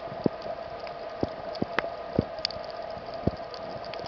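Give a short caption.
Underwater ambience on a coral reef: a steady hum with irregular crackling clicks scattered throughout.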